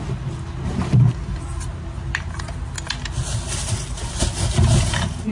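Scattered knocks and clicks of things being handled and set down. The loudest is a dull thump about a second in, with a couple of sharp clicks near the middle and another thump near the end.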